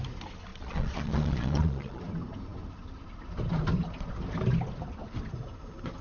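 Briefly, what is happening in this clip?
Small boat moving on choppy water: irregular low thumps and knocks over a steady wash of water and wind noise.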